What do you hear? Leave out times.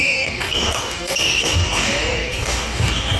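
Badminton rallies on a wooden hall floor: sharp clicks of rackets striking shuttlecocks, many short high-pitched sneaker squeaks as players stop and turn, and indistinct voices from the courts.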